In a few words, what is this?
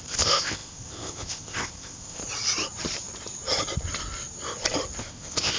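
breathing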